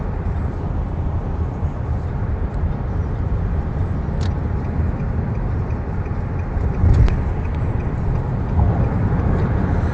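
Steady low rumble inside a car cabin, with a few faint clicks and a brief louder low thump about seven seconds in.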